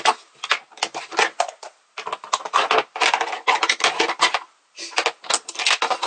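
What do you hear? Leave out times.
Plastic makeup compacts, lipstick tubes and cosmetic cases clicking and clattering against each other as they are picked up and set down in a drawer organizer. The clicks come in quick runs.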